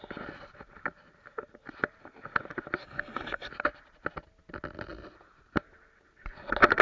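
Handling noise from a camera being carried over the ice: irregular knocks, clicks and scraping rustle, with a burst of louder knocks about six and a half seconds in as it is moved down toward the ice surface.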